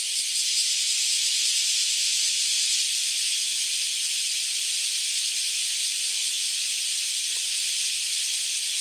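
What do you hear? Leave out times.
Chorus of cicadas.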